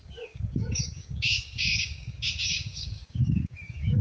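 Small birds chirping in quick runs of calls for a couple of seconds midway, over a low rumble of wind or handling noise on the microphone.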